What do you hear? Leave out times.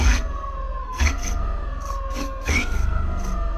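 Laotie ES19 electric scooter's rear hub motor whining as its wheel is spun up. The pitch jumps up with each throttle blip and slides slowly down as the wheel coasts, several times in a row.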